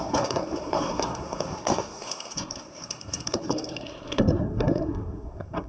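Metal shopping trolley rattling and clacking as it is pushed, with two sharp clacks about two and three and a half seconds in. From about four and a half seconds a low rumble joins.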